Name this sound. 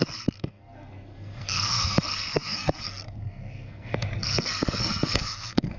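fishing reel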